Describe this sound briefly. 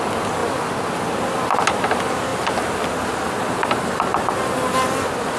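Honeybees buzzing close to the microphone, a steady hum whose pitch wavers slightly.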